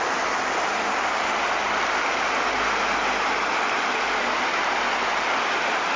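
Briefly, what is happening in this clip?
Mountain stream flowing over rocks, a steady rushing of water.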